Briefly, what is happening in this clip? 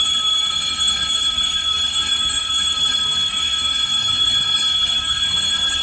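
Railroad level-crossing warning bell ringing continuously with a steady high ring.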